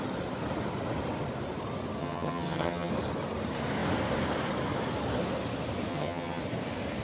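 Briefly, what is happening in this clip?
Shallow surf washing up and back over a sandy beach: a continuous rushing wash of water and foam that swells a little as waves run in.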